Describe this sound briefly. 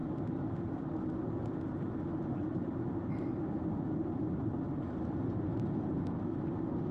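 Steady road and engine noise inside the cabin of a 2007 Hyundai Tucson 2.0L SUV cruising on a wet road in the rain.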